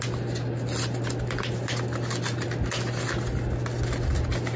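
Paper rustling and crinkling, with irregular small clicks, as a small white paper envelope is pulled open by hand.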